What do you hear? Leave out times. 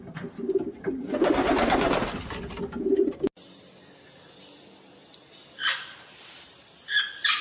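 Rock pigeons cooing over and over in low, wavering coos.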